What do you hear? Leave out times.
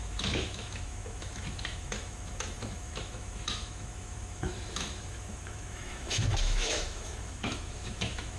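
Stainless steel Kerdi-Line linear shower drain grate being set into its channel and adjusted by hand against the tile: scattered light metallic clicks and taps.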